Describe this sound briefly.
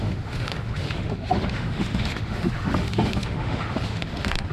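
Kayak paddle strokes splashing and water lapping against the hull, with irregular sharp splashes throughout. Wind buffets the microphone as a steady rumble underneath.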